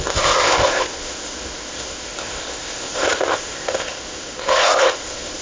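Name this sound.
skimmer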